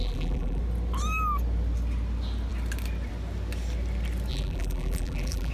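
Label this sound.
cat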